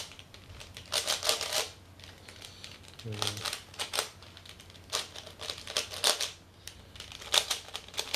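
3x3 Rubik's cube being turned quickly by hand during a speedsolve: rapid plastic clicking and clacking in bursts of several turns, with short pauses between the bursts.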